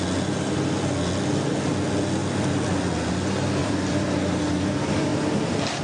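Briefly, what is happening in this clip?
Lindner Urraco 75 D mobile shredder running under load, its diesel engine a steady drone under the rushing, grinding noise of waste going through the shredder.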